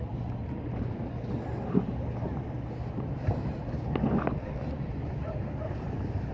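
Wind buffeting the microphone in a steady low rumble while water sloshes around a pedal boat. There are brief knocks or splashes about two seconds in and again around four seconds in.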